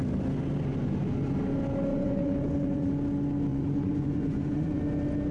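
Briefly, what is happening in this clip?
SVARZ-MAZ-6235.00 trolleybus running, heard from inside.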